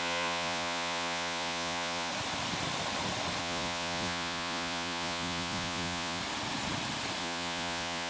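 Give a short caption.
Storm floodwater rushing and churning along a street and over the pavement, a steady loud rush.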